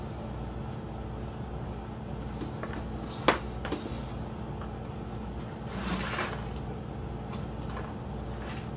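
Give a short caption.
Small aquarium air pump humming steadily under the fishbowl's airline.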